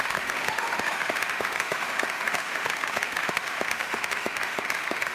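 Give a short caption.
An audience applauding: dense, steady clapping for a string ensemble's bow.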